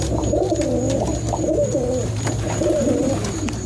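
Domestic pigeons cooing: a continuous run of low, wavering coos.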